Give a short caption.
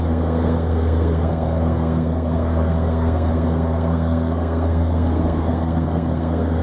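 Single-engine light aircraft's engine and propeller droning steadily in flight, heard from inside the cabin.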